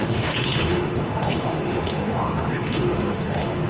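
Vinegar being poured into a wok over raw tilapia and sliced aromatics: a faint trickle and patter of liquid, with a few soft ticks.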